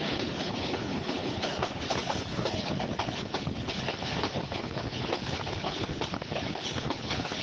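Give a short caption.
Moving passenger train heard from the open doorway of its carriage: loud, steady noise of the wheels running on the rails with a clickety-clack rhythm.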